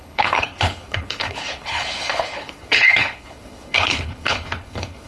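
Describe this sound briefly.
Large plastic building blocks and marble-run track pieces being handled, pressed together and set down: irregular sharp clicks and knocks, with a few short stretches of rattling.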